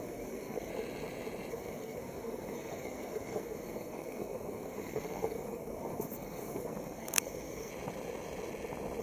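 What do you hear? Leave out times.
WALNUTT SPECTRA Silver electric skateboard rolling over pavement: a steady rolling rumble with a few sharp clicks scattered through.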